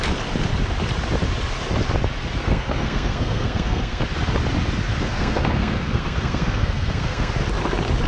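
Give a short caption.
Off-road 4x4 driving slowly over a rocky trail: low engine and drivetrain rumble, heavy wind buffeting on the microphone, and scattered knocks from the rocks underneath.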